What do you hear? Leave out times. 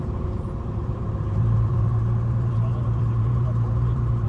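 Interior sound of a Bristol RELH coach's rear-mounted diesel engine under way, a steady low running note that swells louder in several stretches as it pulls.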